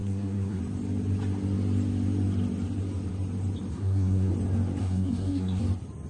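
Low steady engine hum that cuts off suddenly near the end.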